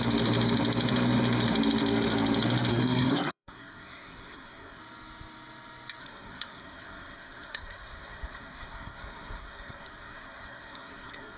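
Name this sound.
bulldozer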